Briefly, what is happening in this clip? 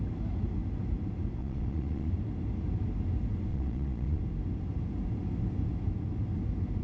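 Steady low rumble of a Boeing 737 on final approach, heard inside the passenger cabin.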